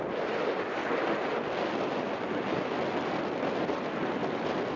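Steady wind buffeting the microphone of a hand-held camera on a moving bicycle, a continuous rushing noise with no let-up.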